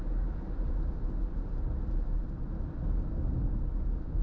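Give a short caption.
Steady road noise inside a moving car's cabin: a low rumble from the tyres and engine on wet pavement, with no sudden events.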